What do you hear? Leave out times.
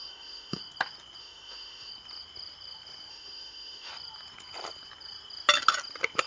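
Crickets chirping in a steady, pulsing high trill, with a few sharp clinks of glass jars, lids and a metal ladle.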